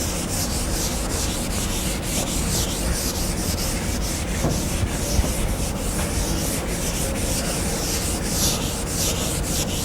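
Chalkboard eraser rubbing across a chalkboard in repeated strokes, wiping off chalk.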